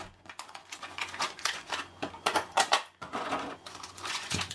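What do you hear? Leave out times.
Handling and cutting a kabocha (sweet pumpkin): a clear plastic clamshell pack and plastic bag crackle and crinkle, with irregular clicks and sharp knocks of a kitchen knife against a wooden cutting board.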